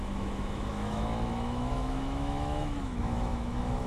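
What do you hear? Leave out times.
KTM 390 Duke's single-cylinder engine pulling under acceleration.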